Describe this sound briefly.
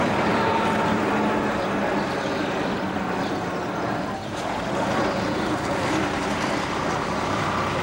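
Diesel engine of a Škoda ŠT 180 articulated tractor running steadily under way with a disc harrow in tow, growing fainter as it drives off.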